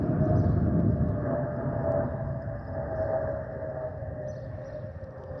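Airbus A320's fuel over-pressure protector (FOPP) vents on the wing underside whistling as the jet passes overhead: a steady howling tone that slides slowly lower in pitch, over a low rumble of jet noise that fades a little toward the end. The howl is the sign of the open FOPP cavities, typical of A320s not fitted with the vortex generators that cure it.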